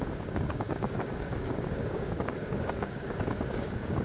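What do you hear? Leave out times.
Steady rush of wind on the microphone of a bike-mounted camera, with tyre hum and small rattles from a road bike coasting down a mountain road at about 35 to 43 km/h.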